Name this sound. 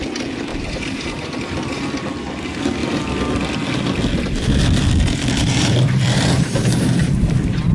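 wind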